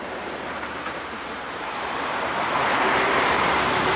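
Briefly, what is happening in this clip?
Road traffic passing at a city junction: a vehicle goes by close to the microphone.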